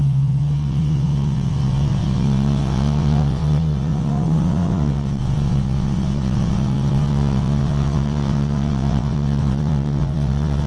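Chrysler 318 V8 with a Holley four-barrel carburetor accelerating hard, heard from inside the truck's cab. Its pitch climbs for about five seconds, drops sharply as the automatic shifts up, then rises slowly and holds as road speed builds.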